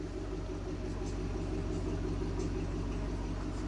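1979 Oldsmobile Cutlass engine idling steadily, heard close to the exhaust tip as an even, low pulsing.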